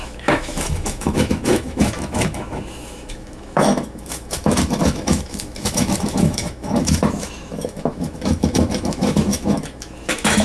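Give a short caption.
Rolling pizza cutter wheel cutting through a baked frozen pizza and scraping on a plastic cutting board, in irregular strokes with clicks; the crust is soft, not crispy.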